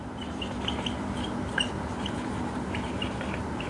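Whiteboard marker squeaking and scratching as a word is written: a run of short, high squeaks over a faint steady hiss and low hum.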